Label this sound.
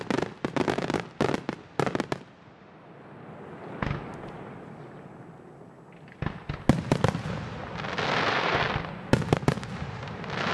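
fireworks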